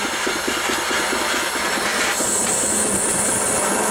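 Small gas torch flame hissing with a rapid flutter as it heats a borax-coated silver loop, fluxing it before silver soldering. About two seconds in a sharper, higher hiss joins.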